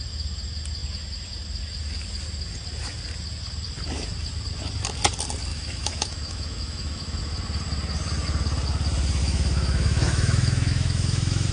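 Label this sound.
insects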